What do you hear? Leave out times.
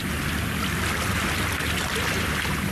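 Steady low rumble of a ship's engines or machinery.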